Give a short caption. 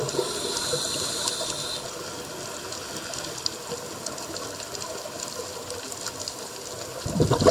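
A scuba diver's regulator underwater.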